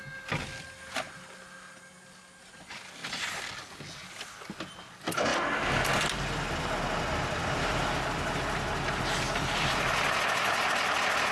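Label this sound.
truck engine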